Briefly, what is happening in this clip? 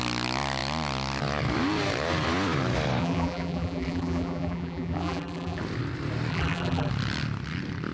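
Several motocross bikes' engines revving hard, their pitch repeatedly rising and falling as they accelerate and shift, with more than one bike heard at once.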